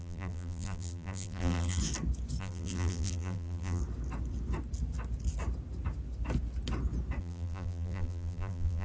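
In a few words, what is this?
ticking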